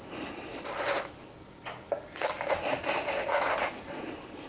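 Chef's knife cutting through a crisp pan-fried scallion pancake on a wooden cutting board: faint crunching strokes, with a few sharp clicks of the blade meeting the board near the middle.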